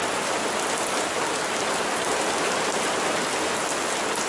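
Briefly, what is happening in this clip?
Steady rain falling, a dense even hiss flecked with the ticks of many small drops.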